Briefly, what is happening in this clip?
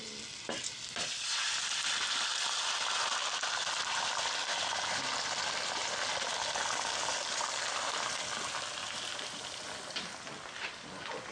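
Butter sizzling in a hot mini cast iron skillet.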